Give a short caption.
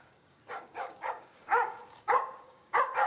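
Dogs barking repeatedly in short, sharp barks, coming in runs of several with brief pauses.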